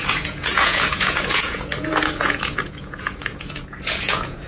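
Plastic ice lolly wrapper crinkling and rustling in the hand: a dense crackle that starts suddenly, is busiest for the first two seconds, then thins out, with a short flare again near the end.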